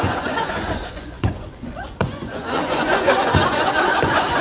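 Studio audience laughing, building up about two and a half seconds in, with a few sharp clicks of forks striking the floor.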